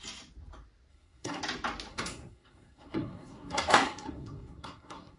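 Hand tool working the 10 mm bolts on an NTI TRX combi boiler's burner door: scattered metallic clicks and rattles, in two bunches about one and a half seconds in and again about three seconds in.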